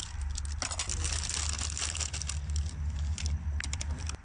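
Plastic chip bag crinkling and rustling as it is handled and opened, with many short crackles, over a steady low rumble.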